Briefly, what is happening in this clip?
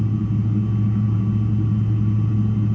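Cabin noise inside a Boeing 777-300ER taxiing before take-off: its GE90 engines near idle and the cabin air give a steady low hum, with a few faint steady whines above it.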